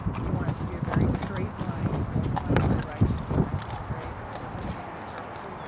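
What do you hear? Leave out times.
Hoofbeats of a grey Lipizzan horse trotting on the arena's dirt footing.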